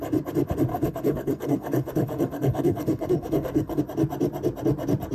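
Scratch-off lottery ticket being scratched rapidly, the coating rubbed away in quick, even back-and-forth strokes, roughly ten a second, kept up without a break.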